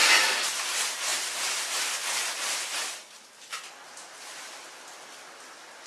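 Fresh tea leaves rustling and sliding over a large round bamboo tray as they are shaken, the 'shaking green' (yaoqing) step of Wuyi rock tea making. The rustling is dense for about three seconds, then drops to a faint hiss.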